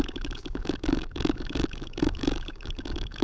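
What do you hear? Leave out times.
Bicycle rattling and knocking as it is ridden over a rough dirt trail, with many irregular sharp knocks.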